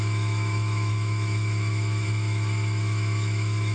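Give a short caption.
CNC milling machine spindle running steadily as a small cutter engraves into a metal part under a coolant jet.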